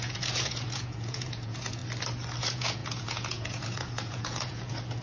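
A foil trading-card pack crinkling as it is torn open by hand, then the cards inside sliding and clicking against each other as they are pulled out, with many light irregular ticks.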